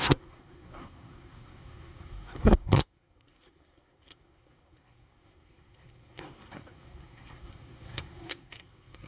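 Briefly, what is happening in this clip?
Handling clicks and knocks at a door.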